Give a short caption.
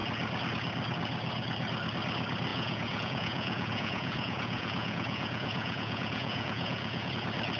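1983 Honda Gold Wing's flat-four engine idling loud and steady.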